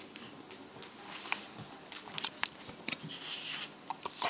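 Scattered soft clicks and rustles close to the microphone as a hand handles and plays with a Boerboel puppy's head and muzzle.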